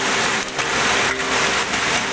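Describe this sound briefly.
Heavy hailstorm: hailstones and rain pelting down in a dense, steady hiss.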